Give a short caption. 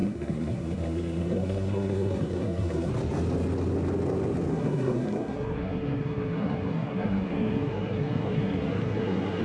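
Exhaust of a 680 hp, 454-cubic-inch V8 in a GMMG-built 2002 Trans Am convertible.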